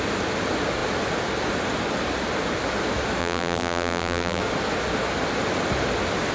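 Heavy tropical rain falling steadily, a dense, even hiss with no let-up.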